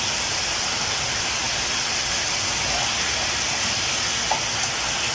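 Chicken frying in oil in a pan, a steady sizzle, with one light tap about four and a half seconds in.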